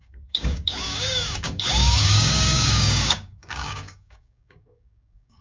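Power drill with a Phillips bit backing out a screw that holds a shower valve's trim plate, running in two runs of about a second each, its motor pitch rising as it speeds up, with light handling noise after.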